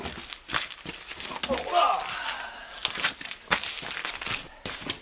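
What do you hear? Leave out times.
Plastic sheeting crinkling and rustling, with scattered sharp clicks and knocks, as frozen chickens are lifted out of a plastic-lined crock.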